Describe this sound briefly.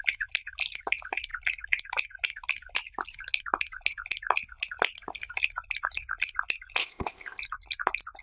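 A cat eating raw beef slices from a plate, heard close up: a fast run of wet chewing and smacking clicks.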